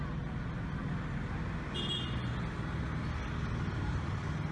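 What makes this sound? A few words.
traffic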